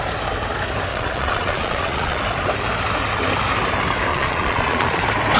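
Water gushing from a tubewell outlet pipe into a flooded paddy field channel, a steady rushing that grows louder near the end.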